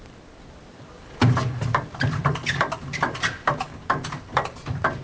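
A table tennis rally: the ball clicking back and forth off bats and table, a quick even series of sharp knocks about five a second, starting about one and a half seconds in.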